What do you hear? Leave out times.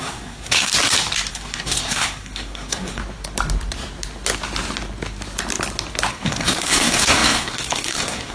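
Plastic grocery bags and food packaging rustling and crinkling as groceries are handled, in several separate spells with quieter gaps between.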